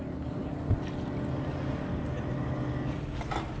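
A steady motor hum with a low drone, joined by a single short knock about a second in.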